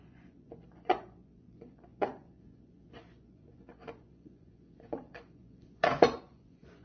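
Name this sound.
bench scraper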